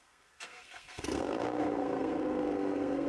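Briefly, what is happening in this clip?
Subaru WRX STI (VAB) EJ20 turbocharged flat-four starting through a ROWEN titanium exhaust with a variable valve.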